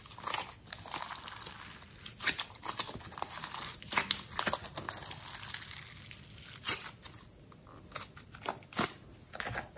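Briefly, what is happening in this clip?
Hands squishing, pressing and stretching slime: irregular sticky crackles, pops and tearing sounds.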